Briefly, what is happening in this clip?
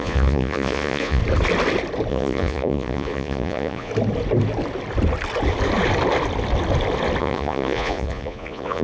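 Canoe paddles dipping and pulling through the water close beside the hull, with splashing and occasional knocks of paddles against the canoe.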